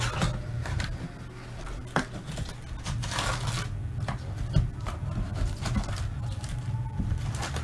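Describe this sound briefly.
A cardboard trading-card hobby box being opened and its foil card packs handled: irregular rustling, crinkling and scraping strokes, over a low steady hum.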